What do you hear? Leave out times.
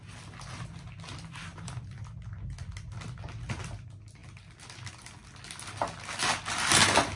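Clear plastic packaging crinkling and rustling as a coiled vacuum hose is handled inside its bag.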